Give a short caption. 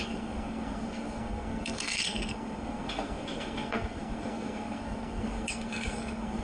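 Spoons and dishes clinking as a seasoning mix is measured out and stirred: scattered light knocks and clinks against bowls, about eight in all.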